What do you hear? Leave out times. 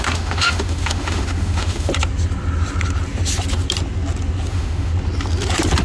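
Small plastic and metal clicks and rattles as the antenna plug is pressed and worked off the back of a BMW E90 radio unit.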